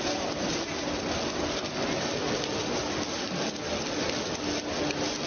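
Submerged arc welding: a steady crackling hiss as the welding head runs its bead under a bed of granular flux, with a low steady hum that comes and goes.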